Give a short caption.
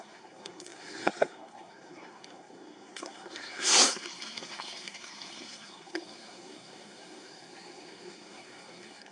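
Water trickling and lapping at the slushy, partly frozen edge of a lake.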